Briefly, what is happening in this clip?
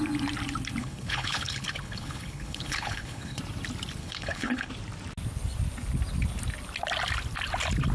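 Hands sloshing and splashing in shallow muddy water, groping for fish.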